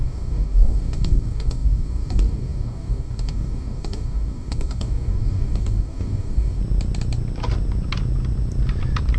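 Computer keyboard typing in short, irregular bursts of keystrokes, over a steady low hum.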